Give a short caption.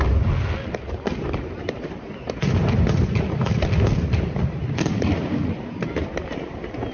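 Fireworks display: aerial shells bursting in a continuous series of sharp bangs.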